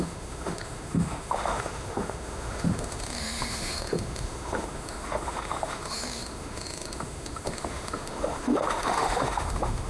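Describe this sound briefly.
Kayak on calm creek water: faint water lapping against the plastic hull, with scattered light knocks and clicks throughout.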